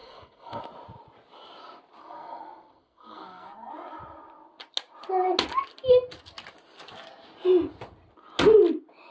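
Hushed whispering voices, a child's among them. In the second half these give way to louder voice sounds, likely stifled laughter, and a few sharp clicks from hands handling a box lid.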